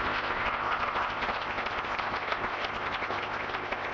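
A large outdoor crowd applauding steadily, a dense clatter of many hands clapping.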